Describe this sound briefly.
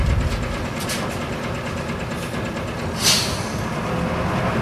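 Isuzu Cubic KC-LV380N bus's V8 diesel engine running with a steady low rumble, heard from inside the cabin while the bus drives along.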